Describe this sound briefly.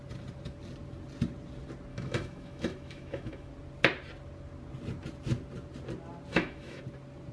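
A paring knife cutting through a firm green fruit and knocking on a thin plastic cutting board: irregular sharp clicks and taps, a couple of them louder, over a faint steady hum.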